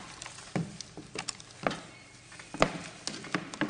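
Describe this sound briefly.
Soft hiss.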